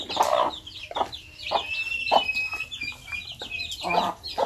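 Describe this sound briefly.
Hens clucking among a brood of chicks, whose short high peeps run on almost without a break.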